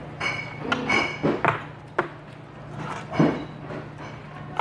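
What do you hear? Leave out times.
Metal spoon clinking against a stainless steel bowl: several short, ringing clinks, with softer knocks and mouth sounds of chewing in between.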